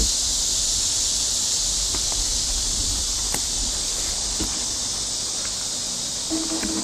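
A steady, high-pitched chorus of insects, broken by a few light clicks and, near the end, a short low tone.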